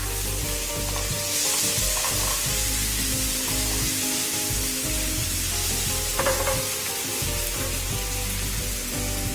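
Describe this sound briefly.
Ground pork, garlic and chopped peppers sizzling steadily in a hot frying pan as they are stir-fried with a wooden spatula, with a few louder knocks along the way.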